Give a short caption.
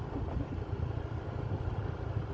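Motorcycle running at a steady pace along a road, heard from the rider's seat as a continuous low rumble, with a few brief sharp knocks or clatters.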